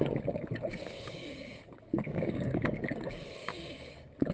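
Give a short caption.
Scuba diver breathing through a regulator underwater.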